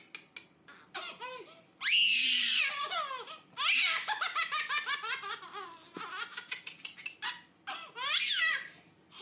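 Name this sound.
baby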